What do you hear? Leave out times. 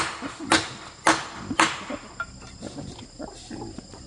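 Chickens clucking.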